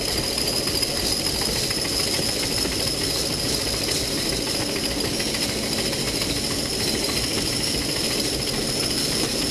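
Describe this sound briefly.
Class 31 and Class 20 diesel locomotives working hard hauling a train, heard from aboard: a loud, steady mix of engine noise and running noise from the wheels on the rails.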